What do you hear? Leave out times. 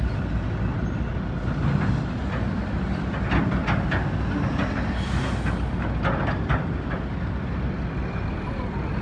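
Heavy dump truck's diesel engine running as the loaded truck rolls close past.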